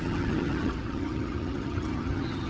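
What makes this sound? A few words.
mechanical hum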